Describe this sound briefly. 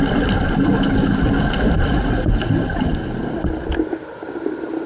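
Scuba diver breathing through a regulator underwater.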